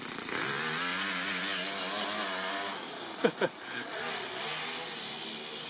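Toyan FS-S100 single-cylinder four-stroke overhead-cam engine in an RC car revving as the car accelerates away, its note wavering and climbing and then settling lower and steadier as the two-speed gearbox shifts into second. A little past halfway comes a brief, sharp falling squeal.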